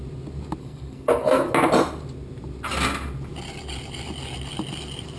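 Sugar poured from a glass into a plastic mixing bowl, landing in a few short rushing bursts. From a little past halfway, a wire whisk starts beating eggs and sugar in the bowl with a fainter, steady scraping.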